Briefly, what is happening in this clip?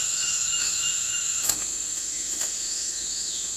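Steady insect chirring in several high, level pitches, cicada- or cricket-like.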